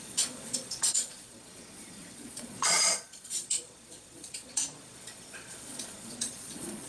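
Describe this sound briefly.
Metal cutlery and a stainless sink strainer clinking and clattering as they are handled, dried with a cloth towel and set down.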